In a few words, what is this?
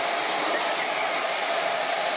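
glider airflow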